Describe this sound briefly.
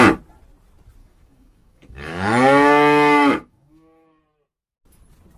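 A cow mooing over and over.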